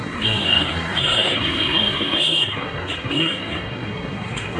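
A coach's multi-tone horn sounds in three short blasts over the first three seconds, over the steady running of the coach's engine and tyre noise as it drives past.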